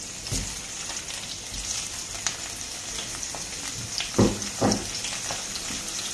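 Boiled octopus tentacles sizzling steadily in a frying pan of hot olive oil with garlic and shallot, interrupted by three dull knocks.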